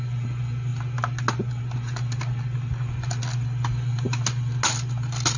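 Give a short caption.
Plastic clips of a Lenovo ThinkPad E540's bottom access cover clicking and snapping as a plastic pry tool is worked along its edge, in scattered sharp clicks.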